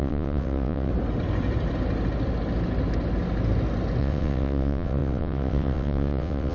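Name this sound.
car engine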